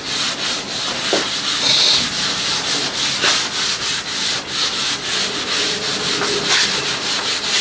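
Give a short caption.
Eraser rubbing back and forth in many quick strokes, wiping the previous problem's working off the writing surface.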